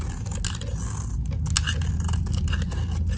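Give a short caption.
Snap-off utility blade shaving curls off a bar of white soap: a dense, irregular run of small scraping crackles.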